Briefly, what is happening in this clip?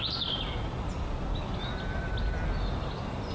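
Wild birds chirping and calling over a steady outdoor background hiss.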